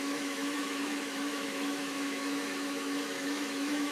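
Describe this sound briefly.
Countertop blender motor running steadily, blending bananas, avocado, wild herbs and a little water into a smoothie.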